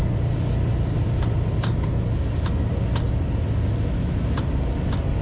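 Semi truck's diesel engine running at low speed, heard inside the cab as a steady low rumble, with a few faint, irregular clicks.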